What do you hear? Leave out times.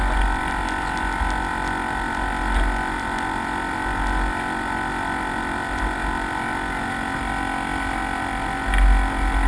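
Low rumble of wind and water on the deck-mounted camera of a Soling 1 meter model sailboat under sail, coming and going in uneven gusts over a faint steady hum.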